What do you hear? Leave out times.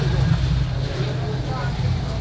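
Low, uneven rumble of passing road traffic.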